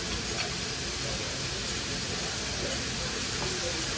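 Beef searing on a hot teppanyaki griddle: a steady hissing sizzle as steam rises off the plate, with a couple of light clicks near the start.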